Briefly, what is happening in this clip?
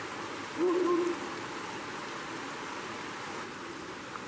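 Two short, low hooting calls.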